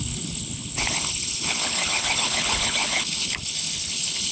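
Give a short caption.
Steady high-pitched insect chorus.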